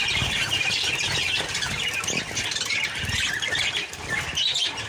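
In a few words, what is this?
budgie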